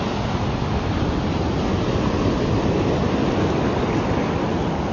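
Small ocean waves breaking and washing up the sand at the shoreline, a steady wash of surf, with some low wind rumble on the microphone.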